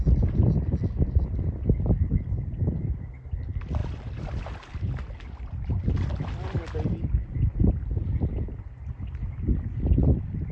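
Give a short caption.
Wind gusting on the microphone in uneven low rumbles, over the wash of river water.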